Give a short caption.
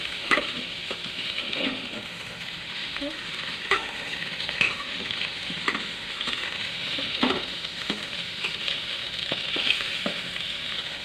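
Sweet potato slices frying in butter in a rice cooker's inner pot: a steady sizzle, with a spoon clicking against the pot many times as they are stirred.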